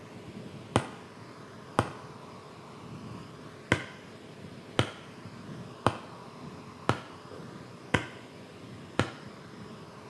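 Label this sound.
marker tapping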